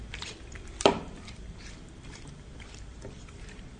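Silicone spatula stirring shell pasta through a thin milky sauce in a non-stick pan: soft wet squelching with light scattered taps, and one sharper knock about a second in.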